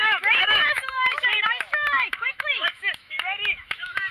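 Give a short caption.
Sideline spectators shouting and cheering, many high voices at once, with scattered hand claps.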